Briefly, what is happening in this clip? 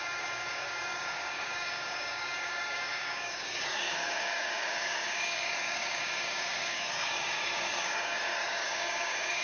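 Small handheld electric blower running steadily, blowing air onto wet alcohol ink to push and dry it, with a steady motor whine over the rush of air.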